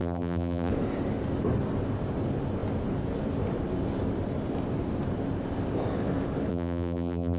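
Steady background noise of an indoor snooker arena with a faint low hum, and no distinct event standing out.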